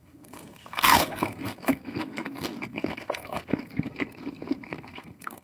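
A close-up bite into a crisped chicken-skin dumpling about half a second in, the loudest moment, followed by steady chewing with many small crunches and clicks.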